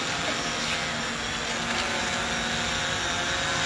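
Steady outdoor background noise with a faint low hum and no sudden sounds.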